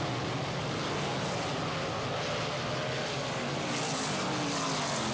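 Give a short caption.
Several winged sprint cars' V8 racing engines running hard on a paved oval. Their engine notes fall in pitch again and again as the cars sweep past and through the turns.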